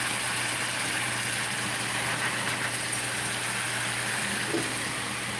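Blue crabs simmering in garlic butter sauce in a frying pan: a steady sizzling hiss over a low steady hum, with one sharp click about four and a half seconds in.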